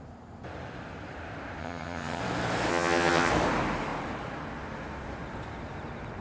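Boeing 747-8F's four GEnx-2B turbofans at take-off thrust during the take-off roll: a steady distant jet rumble and rush that steps up about half a second in, swells to a louder rushing peak about halfway through, then settles to a steady level.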